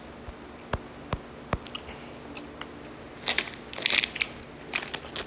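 A person biting and chewing a crunchy snack close to a phone's microphone: a few sharp clicks first, then crunching from a little over halfway in.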